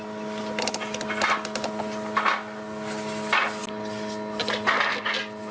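Wooden parts being handled and worked, giving short scraping or rubbing sounds about once a second over a steady electrical hum.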